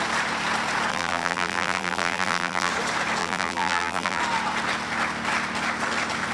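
Audience applauding: dense clapping that starts suddenly and goes on steadily.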